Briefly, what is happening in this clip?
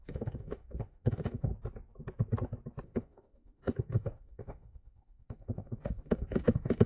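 Typing on a computer keyboard: quick runs of keystrokes broken by short pauses.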